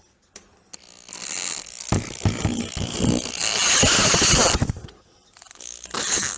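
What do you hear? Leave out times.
Cordless drill spinning a hooked wire-twisting bit that winds tie wire around a steel post, run in starts.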